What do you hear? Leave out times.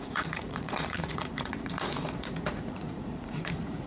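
Foil wrapper of a Pokémon TCG XY Evolutions booster pack crinkling as it is opened by hand, with irregular crackles throughout.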